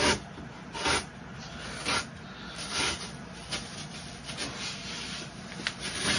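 Glued-on carpet being peeled off a wooden speaker cabinet: short rasping tears as it pulls away from the adhesive. They come about one a second at first, then grow weaker and sparser.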